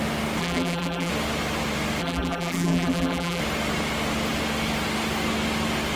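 Steady low hum over a hiss, with one sharp knock about two and a half seconds in.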